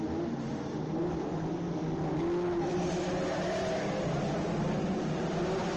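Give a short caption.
A pack of BriSCA F2 stock cars racing round the oval. Several engines run hard at once, loud, their pitches rising and falling as the cars accelerate and ease off through the bends.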